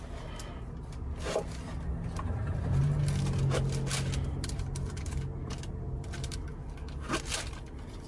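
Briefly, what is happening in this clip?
Scattered scrapes, taps and rustles of fruit being cut and handled on a cutting board.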